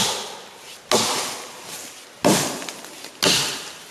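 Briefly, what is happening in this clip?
Axe chopping into fresh green beech wood, limbing a fallen tree.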